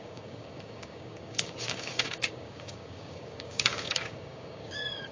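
Paper pages of a picture book being flipped, rustling in two bursts about one and a half and three and a half seconds in, followed about four and a half seconds in by one short, high chirp from a cat.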